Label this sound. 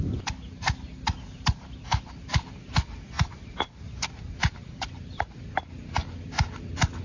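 chopping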